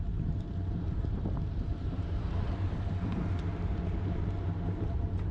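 Wind buffeting the microphone and tyre rumble as a bicycle rolls along a paved path, with a faint steady hum and a few light clicks.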